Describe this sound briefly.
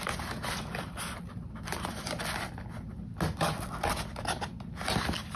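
Cardboard shipping box being handled and torn open by hand: scattered rustles, scrapes and knocks.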